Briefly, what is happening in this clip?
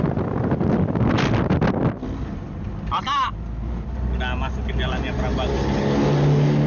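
Moving vehicle's engine with loud wind and road rush, heard from inside the cab while driving fast along a narrow road.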